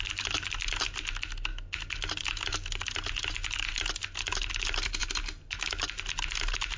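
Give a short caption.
Typing sound test on a Drevo Excalibur 75% aluminium-case mechanical keyboard with clicky Cherry MX Blue switches: a dense, fast run of sharp keystroke clicks.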